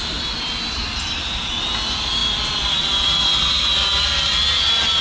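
Syma X500 quadcopter's motors and propellers buzzing in flight: a high whine that wavers slightly in pitch and grows louder about three seconds in, over a low rumble.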